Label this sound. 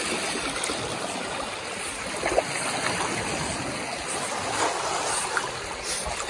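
water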